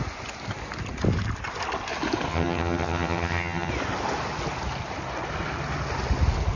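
Golden retriever splashing into the sea and swimming out through the water, with wind buffeting the microphone.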